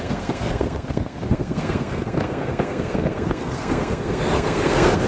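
Wind buffeting the microphone outdoors: an uneven low rushing rumble that rises and falls.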